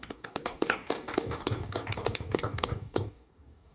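A small group of people applauding in a small room, irregular hand claps lasting a little over three seconds.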